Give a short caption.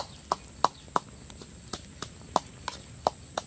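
Small wood fire crackling.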